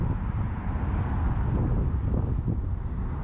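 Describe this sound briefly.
Handling noise from a body-worn action camera being moved and covered: a steady low rumble with rustling and a few faint clicks.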